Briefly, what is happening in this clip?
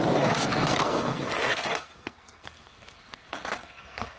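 Skateboard wheels rolling over pavement, broken by sharp clacks of the board popping and landing.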